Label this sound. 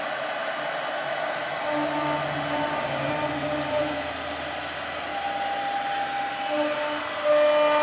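CNC router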